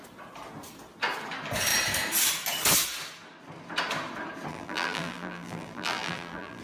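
1919 Galloway 12 hp portable gas engine being started. It clanks and gives a sharp bang about two and a half seconds in, then runs with its flywheel spinning, firing in regular beats about twice a second.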